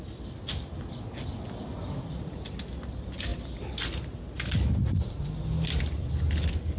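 Handling noise from a handheld phone being carried around a parked car: a few sharp clicks and knocks, with a short low thump about halfway through.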